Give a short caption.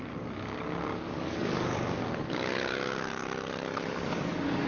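A parade of motorcycles riding past one after another, mostly cruisers and baggers with a few sport bikes, engines rumbling and revving as each passes. The sound is loud and unbroken.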